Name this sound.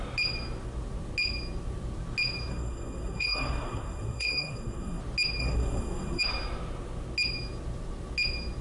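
CO2 alarm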